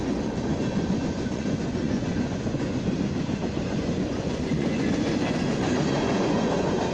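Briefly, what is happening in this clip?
Freight train cars, gondolas and boxcars, rolling past steadily: a continuous rumble of steel wheels on rail with clickety-clack.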